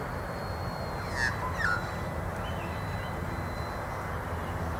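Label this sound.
bird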